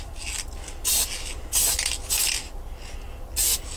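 Aerosol spray can of Testers lacquer paint hissing in about five or six short bursts: a light first mist coat, meant as something for the later coats to bite to.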